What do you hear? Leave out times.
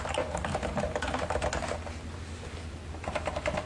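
Typing on a Realforce 10th Anniversary low-noise keyboard with Topre electrostatic-capacitive switches.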